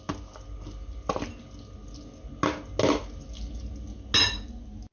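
Metal spoon knocking against a plastic container and a glass salad bowl while sauerkraut is scraped out: about five sharp knocks, the loudest two near the end, the last ringing briefly.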